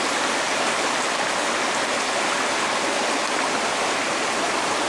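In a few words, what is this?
stream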